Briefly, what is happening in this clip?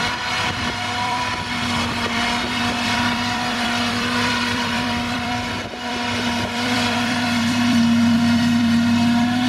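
Claas Jaguar 850 self-propelled forage harvester at work, chopping grass from the swath and blowing it into a trailer: a loud steady machine hum with several held tones.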